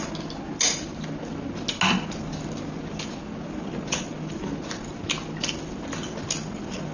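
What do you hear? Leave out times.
Close-miked eating of chicken curry and rice by hand.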